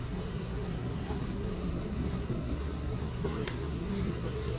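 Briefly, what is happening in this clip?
Air compressor running steadily in the background with a low, even hum, while hands work a rubber intake hose off an engine with scattered light clicks and knocks.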